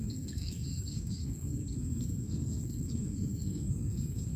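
Outdoor insect chorus: a steady high-pitched whine and a rapid high chirping about five times a second, over a steady low rumble.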